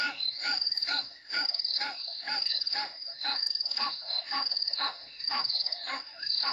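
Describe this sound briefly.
Night chorus at a waterhole: insects, likely crickets, chirp in a high, steady, regular pulse throughout.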